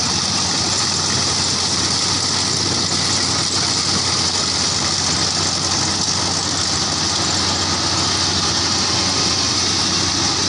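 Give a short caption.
Kubota combine harvester's diesel engine running steadily under load while it cuts and threshes rice, with a steady high hiss over the engine hum.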